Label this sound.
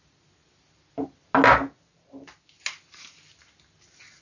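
soap wrapper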